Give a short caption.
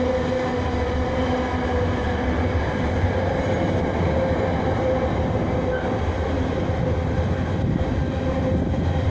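Container wagons of a freight train rolling past on the rails, a steady rumble with a held squeal from the wheels.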